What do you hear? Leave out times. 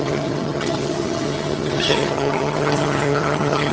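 Steady hum of food-factory machinery, holding a few low tones, over an even rushing noise, with a few faint light ticks.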